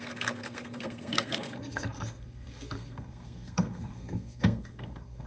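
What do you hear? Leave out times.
Handling noise while assembling a magnetic drill press: two sharp knocks.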